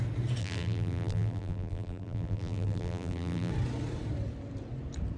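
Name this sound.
vehicle engine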